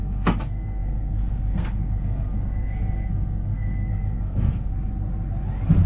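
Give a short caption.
AVG Stadtbahn light-rail car standing at a stop: its equipment runs with a steady low hum and a constant whining tone.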